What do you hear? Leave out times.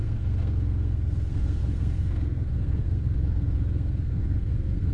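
Arctic Cat Wildcat Trail 700 side-by-side's single-cylinder engine running at low speed.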